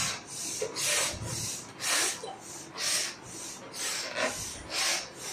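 A child blowing up a rubber balloon: strong breathy puffs about once a second, with gasps for breath between them.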